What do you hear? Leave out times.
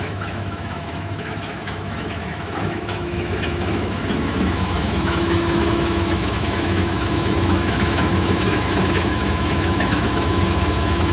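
Single-shaft shredder processing aluminum can pull-tabs, its motor and gearbox running with a steady hum and a steady whine.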